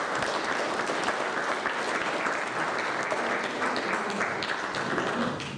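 Audience applauding steadily after a talk, the clapping dying away near the end.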